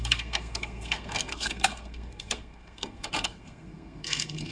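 Irregular hard-plastic clicks and taps as the automatic buttonhole foot is set back into the sewing machine's plastic accessory tray and the tray is handled.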